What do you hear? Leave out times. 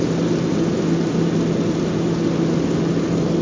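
Breaded chicken frying in a pot of hot oil: a steady hiss over a constant low hum.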